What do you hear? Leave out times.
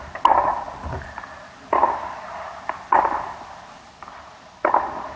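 Tennis racket striking the ball on two-handed backhand topspin shots.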